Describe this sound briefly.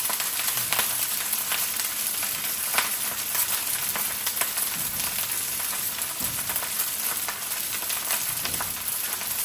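Fried rice sizzling steadily in a hot pan as it is stir-fried.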